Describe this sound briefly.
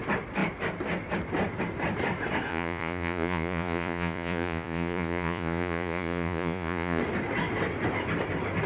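BR Britannia Pacific steam locomotive working a train of empty coal wagons.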